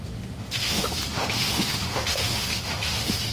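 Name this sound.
water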